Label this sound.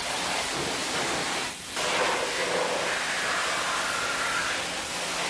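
pressure washer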